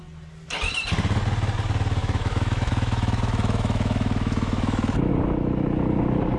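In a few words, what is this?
dirt bike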